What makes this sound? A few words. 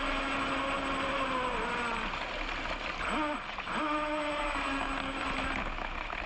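RC boat motor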